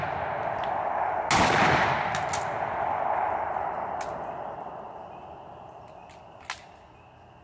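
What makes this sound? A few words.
shotgun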